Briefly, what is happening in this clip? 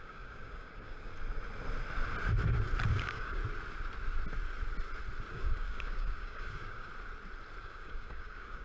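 Whitewater rapid rushing steadily around a kayak, heard close up from a camera riding the current.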